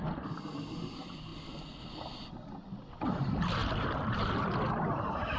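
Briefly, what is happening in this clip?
A scuba diver breathing on a regulator underwater.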